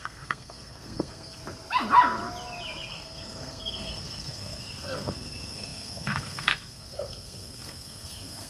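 Rural garden ambience: insects drone steadily at a high pitch and birds chirp. A loud, short animal call comes about two seconds in. A single sharp knock comes a little past six seconds, from the bamboo trellis stakes being handled.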